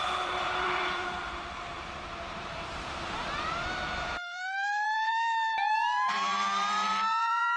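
Outdoor background noise, then from about four seconds in a siren-like wail that slowly rises and falls, standing alone against a silent background, with a brief buzzing chord under it near the end.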